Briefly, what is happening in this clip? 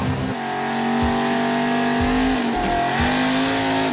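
Drag car doing a burnout: the engine is held at high revs while the rear tyres spin and squeal.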